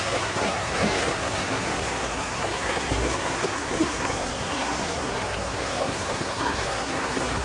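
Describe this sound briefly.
Shallow, clear spring-fed stream babbling steadily as it runs over stones and washes around stepping stones.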